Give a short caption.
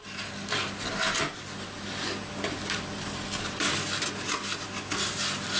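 Cardboard packaging being torn open and handled by hand.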